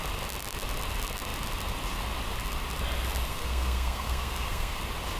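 Steady hiss of background noise with a low rumble underneath and a few faint clicks early on, with no speech.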